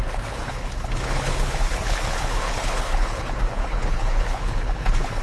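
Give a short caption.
Steady rain and wind noise heard from inside a vehicle, with windshield wipers running.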